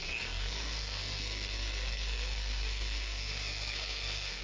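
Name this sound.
polisher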